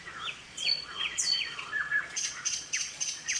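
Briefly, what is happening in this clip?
Several songbirds singing together, a busy mix of varied chirps, short whistled sweeps and fast trills, louder in spells.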